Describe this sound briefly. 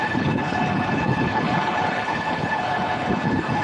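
Distant shipyard machinery running: a steady high whine over an uneven low rumble.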